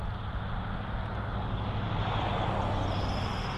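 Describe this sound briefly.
A road vehicle accelerating over a steady low rumble.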